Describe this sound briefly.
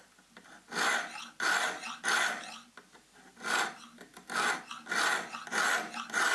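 A sharpening stone on a guided jig's rod is stroked back and forth along an N690 stainless steel knife blade.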